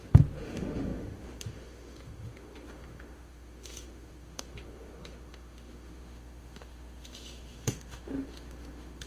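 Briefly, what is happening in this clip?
Clear packing tape being handled and worked over a paper label on a tabletop: scattered crackles and small clicks.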